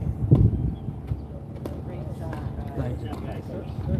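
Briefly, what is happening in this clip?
Indistinct voices of people talking, with scattered sharp clicks and knocks.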